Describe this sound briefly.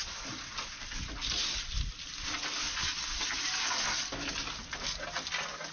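A bundle of freshly cut leafy fodder branches rustling as it is set down and goats pull at the leaves.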